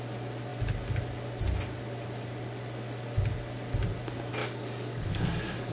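Typing on a computer keyboard: a handful of separate keystrokes, unevenly spaced, over a steady low hum.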